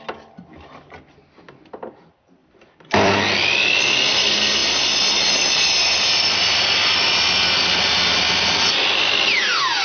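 Mitre saw starting about two and a half seconds in with a rising whine and cutting through a block of timber in one steady, loud run. Near the end the cut stops and the motor winds down with a falling whine.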